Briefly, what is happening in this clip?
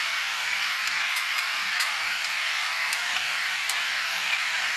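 Two cats eating wet food from stainless steel bowls: scattered faint clicks of chewing and licking against the metal over a steady hiss.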